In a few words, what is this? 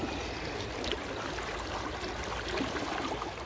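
river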